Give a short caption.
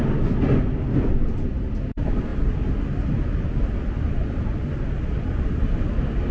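Tokaido Line local electric train running, heard from inside the carriage: a steady rumble with repeated wheel clicks over the rail joints.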